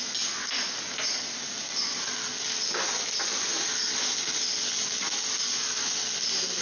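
Chopped onions and green chillies with spice powders sizzling in oil in a non-stick frying pan while a wooden spatula stirs them, with scattered scrapes and taps of the spatula on the pan. The sizzle stops suddenly near the end.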